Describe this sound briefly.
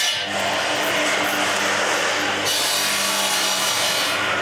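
Jigsaw cutting continuously through a pressed ski blank (top sheet, core and base), sawing out the ski's outline.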